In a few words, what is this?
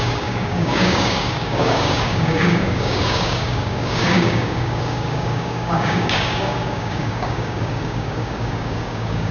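breathing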